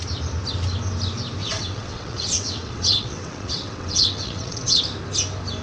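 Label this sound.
bird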